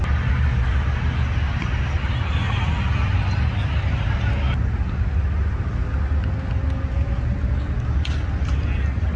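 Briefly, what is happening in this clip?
Outdoor cricket-ground ambience.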